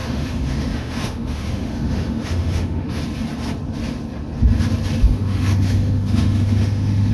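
A plastic bag crinkling and rustling as it is twisted and tucked around the head, over a steady low hum. Two dull thumps come about four and a half seconds in.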